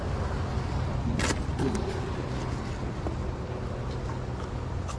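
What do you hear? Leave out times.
Steady low outdoor rumble.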